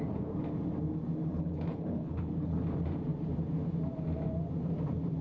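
Class 03 diesel shunter's Gardner eight-cylinder engine running steadily with a deep hum as the locomotive moves along, heard inside the cab, with a few short knocks and rattles from the running gear and cab.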